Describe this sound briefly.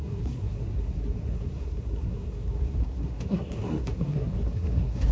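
Car cabin road noise: a steady low rumble of engine and tyres on a wet street.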